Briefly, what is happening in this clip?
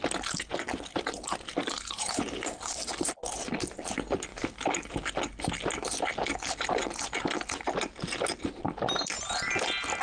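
Close-miked biting and chewing of a crumb-coated fried cheese ball.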